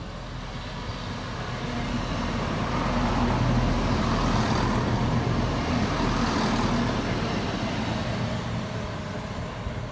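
Class 220/221 Voyager diesel train passing at speed: the rumble of its engines and the noise of its wheels on the rails swell over a couple of seconds, with a steady low engine note, are loudest around the middle, then fade as it draws away.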